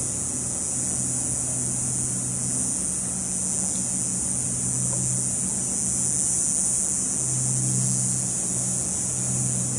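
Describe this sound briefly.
Diesel engines of a Komatsu PC300 excavator and a concrete crusher running together: a steady low drone that swells and eases, under a constant high hiss.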